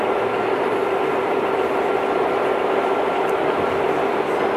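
O scale model trains running on the layout: a steady rolling rumble and whir of locomotive motors and wheels on the track, with a constant hum underneath.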